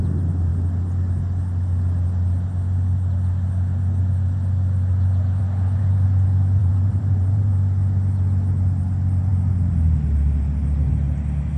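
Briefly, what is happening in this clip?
Rural outdoor ambience.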